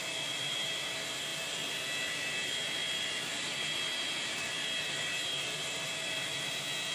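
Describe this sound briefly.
Carpet-extraction machine running steadily, its vacuum pulling through a rotary cleaning head worked across carpet: a steady high whine over rushing air.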